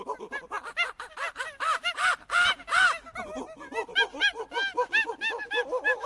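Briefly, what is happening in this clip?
A troop of long-tailed macaques calling.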